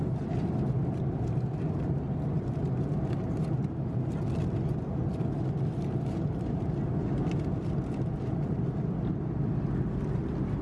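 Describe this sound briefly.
Steady drone of an Airbus A330-200 cabin in flight, the air and engine noise strongest low down and unchanging. Light crinkling of aluminium foil is heard over it as the foil lid of a meal tray is handled and peeled back.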